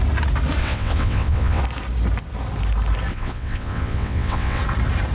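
Wind rumbling on the microphone, with scattered crackles and rustles of footsteps through tall grass.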